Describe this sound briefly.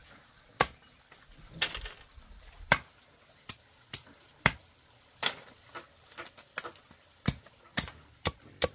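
Machete blade chopping bamboo against a wooden chopping block.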